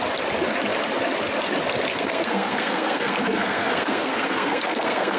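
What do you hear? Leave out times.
Small stream running steadily over stones, with water trickling and splashing as it is scooped into a homemade plastic-bottle filter and runs out of the cap back into the stream.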